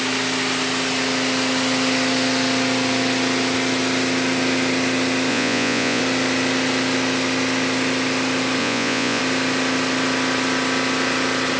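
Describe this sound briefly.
Lavor single-phase 3 hp hot-and-cold pressure washer running at working pressure: a steady motor-and-pump hum with the hiss of the water jet from the lance on brick paving.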